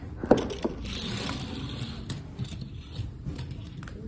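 Handling noise as small items are put away into a small box on a table: a sharp tap about half a second in and a lighter one just after, then about a second of rustling and scattered small clicks.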